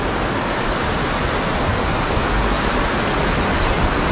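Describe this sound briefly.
Steady rushing wind noise, loud and even.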